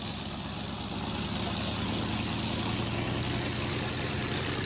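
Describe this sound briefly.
Heavy diesel machinery running.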